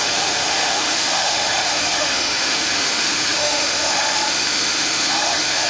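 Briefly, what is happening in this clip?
CNC router spindle running steadily as its cutter carves a foam block turning on the rotary axis: a loud, even, high hiss over a steady hum.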